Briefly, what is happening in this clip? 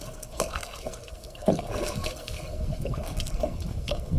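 Water trickling and splashing as a kayak is paddled: drips and small splashes from the paddle strokes and water moving along the hull.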